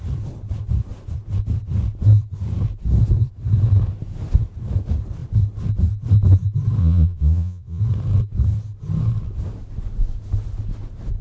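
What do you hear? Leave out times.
Fluffy cloth rubbed and scrunched directly over a microphone: a continuous low rumbling rub with rapid scratchy crackles.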